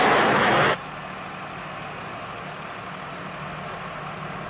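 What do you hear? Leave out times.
F-16 Fighting Falcon taking off on afterburner.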